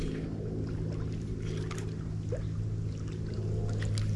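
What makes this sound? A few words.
motorboat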